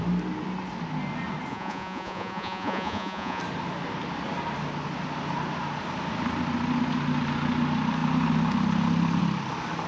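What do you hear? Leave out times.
Street ambience: steady traffic noise and voices of passers-by.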